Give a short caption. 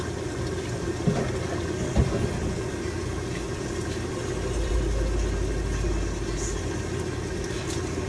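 Chicken curry simmering under a glass lid in a frying pan.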